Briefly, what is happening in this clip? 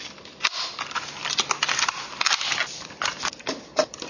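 Ceramic bowls and tableware knocking and clinking as they are set down and handled on a wooden table, in a string of short sharp sounds.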